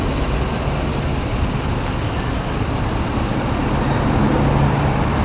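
Steady low hum of a motor vehicle engine amid street traffic noise, growing slightly louder over the seconds.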